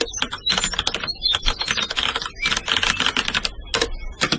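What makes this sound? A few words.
keyboard typing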